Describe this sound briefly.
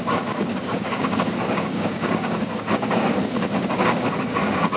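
Cabin noise of a Mercedes-Benz intercity bus under way: steady engine and road rumble heard from just behind the windscreen.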